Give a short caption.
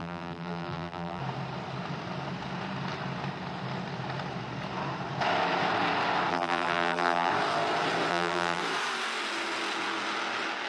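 Two Top Alcohol Dragsters' engines running steadily on the starting line, a low drone.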